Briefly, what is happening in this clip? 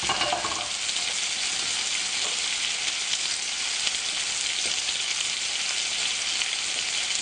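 Pork tail-end intestines frying in hot oil in a pot, a steady sizzle. They are being seared until firm before braising.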